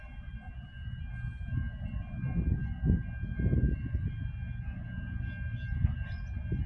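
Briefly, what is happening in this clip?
3000-class diesel railcar set approaching on a curve, its wheels giving a steady high-pitched squeal.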